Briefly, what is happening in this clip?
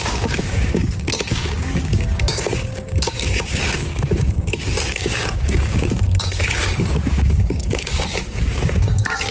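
Peeled bananas being stirred and tossed with a metal spoon in a stainless steel bowl to coat them in salt and pepper seasoning: irregular scraping and clinking of the spoon against the bowl, with soft squelches of the fruit.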